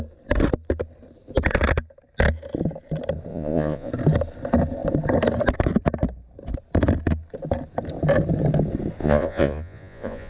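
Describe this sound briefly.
Underwater sound picked up by a camera submerged with a freediving spearfisherman.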